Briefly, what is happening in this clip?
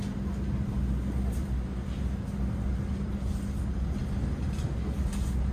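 Steady low rumble of a passenger train, heard from inside the carriage while it runs, with a few faint clicks.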